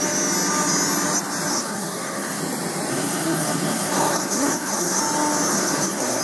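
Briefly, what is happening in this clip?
MultiCam CNC router spindle cutting baltic birch plywood.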